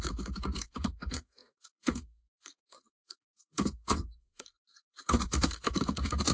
Typing (HP laptop)
Me typing on the keyboard of this very laptop from which I am uploading this sound. Recorded with HQ Recorder for the iPhone.
typing, keys, office, computer, tech, messaging, key, text, keyboard, pc, Lenovo, technology, message